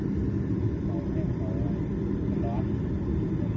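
Kerosene-fired forced-air heater running, its electric fan and burner giving a steady, low rushing noise that holds an even level.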